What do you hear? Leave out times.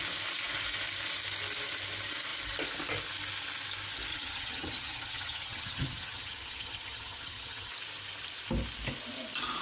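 Diced tomatoes and charleston peppers frying in a pan, a steady sizzle that slowly gets quieter.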